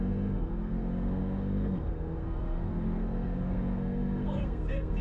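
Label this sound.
car engine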